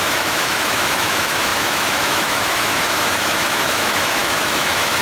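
Heavy monsoon rain pouring onto tropical foliage: a loud, steady, even hiss.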